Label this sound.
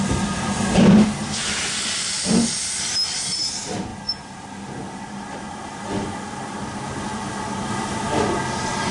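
steam locomotive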